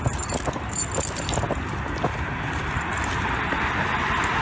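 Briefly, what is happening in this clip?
A dog's collar and leash hardware jingling with light footsteps on a concrete sidewalk.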